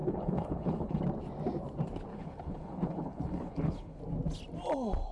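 Heavy rain and really loud thunder of a lightning storm, dense and steady. It cuts off sharply near the end as the pickup truck's door shuts.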